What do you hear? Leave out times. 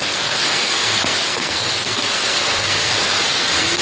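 Steady rain falling on wet bare ground and shallow puddles, with scattered sharper drop splashes.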